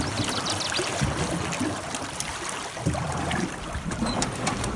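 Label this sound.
river water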